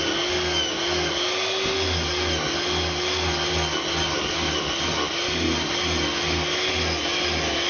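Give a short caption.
Angle grinder with a disc hollowing out a cherry wood blank: a steady, loud motor whine whose pitch keeps dipping and recovering as the disc bites into the wood.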